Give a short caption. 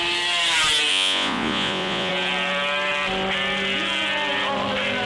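Racing motorcycles passing at speed on a road circuit, engines at high revs.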